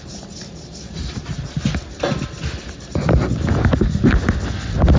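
Watercolour paintbrush scrubbing on paper, soft and irregular at first and louder after about three seconds, with a couple of sharp knocks near the end.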